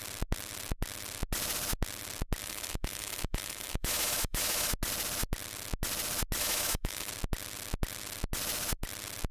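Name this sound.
static noise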